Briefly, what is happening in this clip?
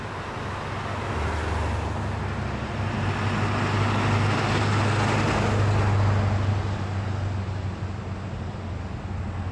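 Road traffic: cars passing over a steady low engine hum.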